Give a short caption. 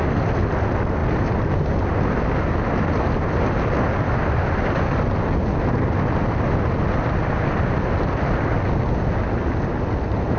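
Steady rush of airflow over the microphone of a camera riding on a Multiplex Easystar RC plane in flight.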